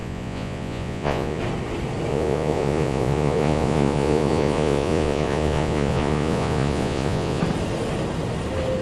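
Electric commuter train running past on the adjacent track, heard from inside the cab of a stopped train: a steady rumble of wheels and motors that grows louder about a second in and stays up as the train draws alongside.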